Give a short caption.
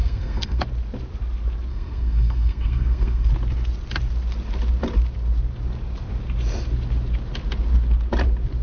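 Wind rumbling on the microphone while riding a bicycle, with scattered sharp clicks and rattles, about half a dozen of them.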